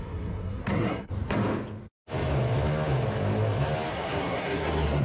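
Two sharp knocks about a second in, then a cordless drill running steadily against the sheet-aluminium floor panel for about three seconds, its motor pitch wavering slightly.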